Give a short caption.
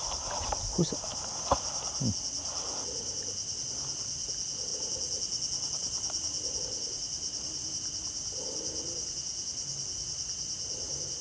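Steady, high-pitched chorus of insects, unbroken throughout.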